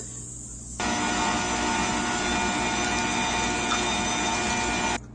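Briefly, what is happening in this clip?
Cuisinart stand mixer running with its wire whisk creaming butter and sugar.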